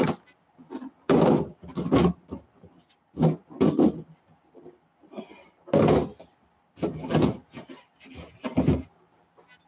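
White plastic reptile rack tubs being handled, knocked and slid against each other and the rack, a series of about eight short plastic knocks and scrapes that stop about eight and a half seconds in.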